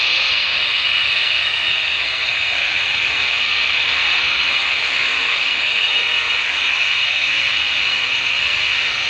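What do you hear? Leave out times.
Panavia Tornado's twin Turbo-Union RB199 turbofans running with a steady, loud high-pitched whine over a bed of jet noise.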